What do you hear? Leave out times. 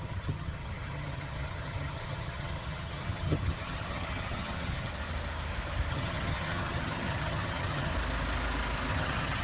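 Genie GTH-644 telehandler's engine running as the machine drives with a pallet load on its forks.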